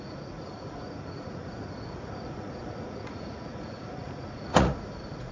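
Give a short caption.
Crickets chirping steadily in the background.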